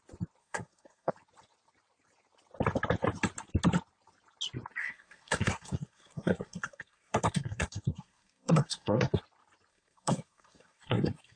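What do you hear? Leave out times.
Computer keyboard typing: irregular keystroke clicks coming in short flurries with pauses between.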